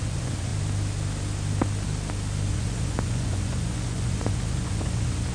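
Steady low hum and hiss of an old film soundtrack with no narration, broken by scattered faint clicks and one sharper pop about one and a half seconds in.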